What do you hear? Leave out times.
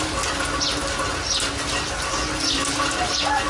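Steady rain falling on a yard.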